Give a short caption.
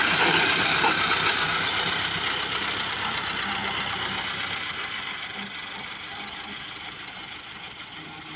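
Massey Ferguson 375 diesel tractor engine working under load as it pushes soil with its front blade. It grows louder as the tractor comes close.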